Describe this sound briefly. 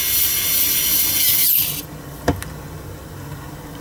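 Small pen-sized battery rotary tool whining at high speed in two bursts.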